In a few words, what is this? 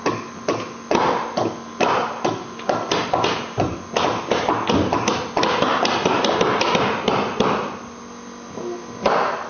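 hammer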